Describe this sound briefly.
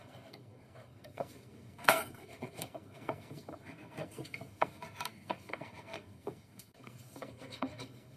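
Hand work on a workbench: pine boards and steel pipe clamps being handled, giving scattered sharp knocks and clicks with rubbing and scraping in between.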